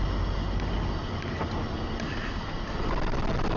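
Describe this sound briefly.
A vehicle driving on a wet road, loud and steady with engine rumble and tyre noise.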